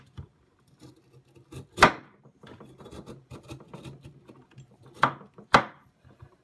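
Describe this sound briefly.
Knife carving a hardwood blank, shaving off curls and chips in irregular cutting and scraping strokes, with a few sharp clicks louder than the rest.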